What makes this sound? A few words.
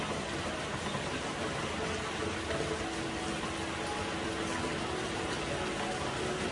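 rain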